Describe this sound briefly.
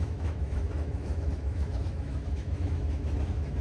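Freight cars of a passing mixed freight train rolling by at steady speed: a loud, continuous low rumble of steel wheels on the rails with repeated clicks.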